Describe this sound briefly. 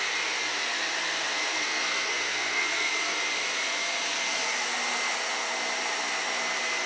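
Dyson Big Ball Animal vacuum cleaner running steadily while it is pushed over a rug: a constant rush of air with a high motor whine.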